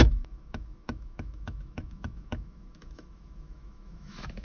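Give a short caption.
Clicks, snaps and short sliding or rustling sounds of a Mercedes C-Class's center-console lids and storage covers being opened and shut by hand.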